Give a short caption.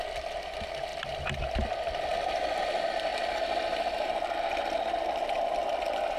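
Steady mechanical drone with a faint whine, heard underwater, with scattered low bumps.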